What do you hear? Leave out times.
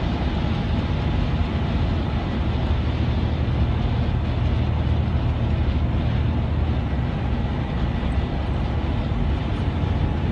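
Steady engine and tyre noise of a vehicle cruising at highway speed, heard from inside the cabin as an even low rumble.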